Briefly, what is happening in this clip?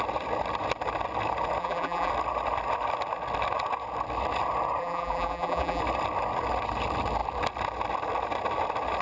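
Longboard wheels rolling fast over a concrete parking-garage floor: a loud, steady rumble that does not let up.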